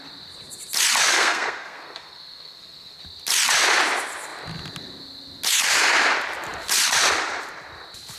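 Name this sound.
rifle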